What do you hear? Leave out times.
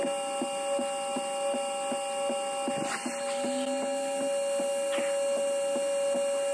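Ortur diode laser engraver running as it engraves a wooden ceiling panel: a steady, high multi-tone motor whine with faint scattered ticks.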